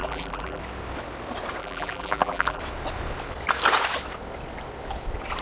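Hands sloshing and splashing in shallow, muddy stream water among rocks, in a few short splashes, the biggest about three and a half seconds in.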